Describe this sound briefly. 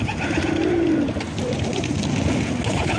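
Domestic pigeons cooing.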